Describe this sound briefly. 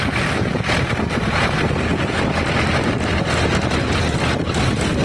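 An off-road vehicle driving along a rough dirt track: steady engine and road noise with scattered knocks and rattles, and wind buffeting the microphone.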